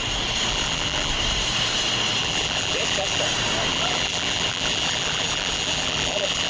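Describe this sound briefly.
Light turbine helicopter running on the ground, a steady engine and rotor noise with a high whine.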